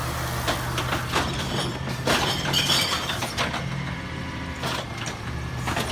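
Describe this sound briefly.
Compressed-natural-gas Peterbilt 320 side-loader garbage truck running as it moves along the curb and pulls up: a steady low engine drone with scattered metallic clunks and air-brake hiss.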